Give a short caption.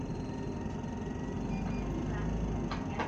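Running sound from inside a 2019 Isuzu Erga city bus.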